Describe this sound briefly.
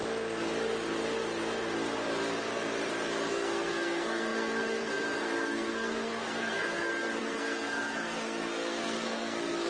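Hoover Junior U1104 upright vacuum cleaner switched on.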